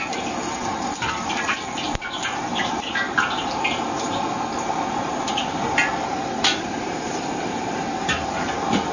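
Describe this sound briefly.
Wok frying on a gas burner: the burner runs steadily while a metal spatula clanks and scrapes against the wok now and then.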